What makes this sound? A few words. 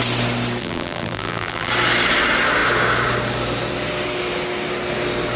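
garage door opener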